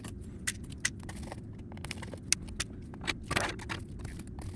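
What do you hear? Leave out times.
Scattered sharp clicks, taps and light scrapes of small tools, screws and parts as the logic board of a 13-inch MacBook Pro A1708 is unscrewed, unclipped and lifted out of its aluminium casing, over a low steady hum.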